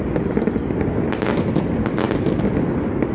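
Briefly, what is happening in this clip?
Fireworks bursting overhead in an irregular run of sharp bangs and cracks, over steady background chatter.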